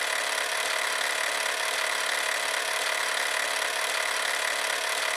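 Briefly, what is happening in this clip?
An old reel-to-reel film camera running.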